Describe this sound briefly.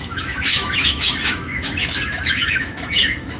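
Pet budgerigars chattering: a busy run of short chirps and squawks, with brief held whistled notes scattered throughout.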